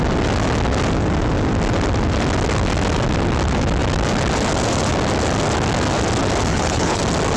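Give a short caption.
Yamaha Raptor 700 quad's single-cylinder engine running at speed, heard from a moving car and mixed with heavy wind rumble on the microphone. Very loud.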